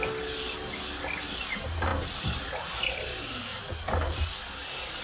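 Power drill driving a long bit through a wooden header beam, with irregular crunching and scraping of the wood as the bit bores through and low knocks about one and a half and three and a half seconds in.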